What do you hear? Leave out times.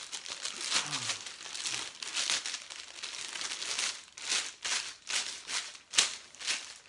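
Clear plastic wrap crinkling and rustling in short, irregular handfuls as it is pulled off a fishing rod.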